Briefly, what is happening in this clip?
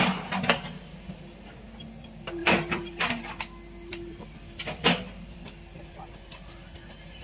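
Hitachi EX120 hydraulic excavator's diesel engine running steadily as the machine works through brush.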